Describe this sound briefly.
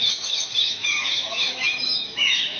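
Many caged parakeets and parrots chirping and squawking at once: a dense, unbroken chatter of short overlapping high calls.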